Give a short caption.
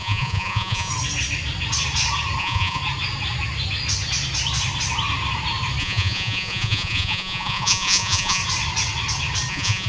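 Outdoor wildlife sounds.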